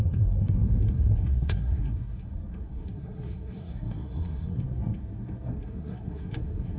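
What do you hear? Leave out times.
Low rumble of a car's engine and tyres heard from inside the cabin while driving slowly.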